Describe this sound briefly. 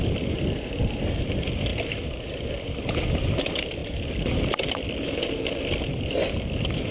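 Mountain bike ridden fast down a dirt forest trail: tyres rumbling over the ground with wind on the microphone, and scattered clicks and rattles from the bike as it goes over bumps.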